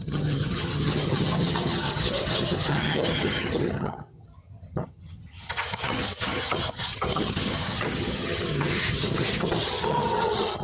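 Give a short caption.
A wooden-backed whiteboard duster rubbing back and forth across a whiteboard, wiping marker writing off in a steady scratchy rasp.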